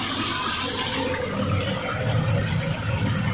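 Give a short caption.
Beef pieces bubbling and sizzling in masala and yogurt liquid in a large aluminium pot over a gas flame, a steady hiss with a low rumble underneath.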